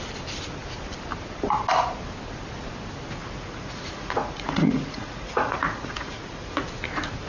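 Scattered handling noises from hands working on an RC car tyre and its glued tape lining: a few short taps and rubs, with one sharper click about one and a half seconds in.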